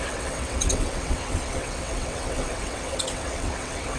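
Two faint computer mouse clicks, about a second in and again near the end, over a low steady hum of room tone.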